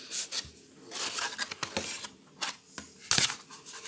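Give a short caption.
Cardboard booster display box being handled and opened: cardboard rubbing and scraping, with several short knocks.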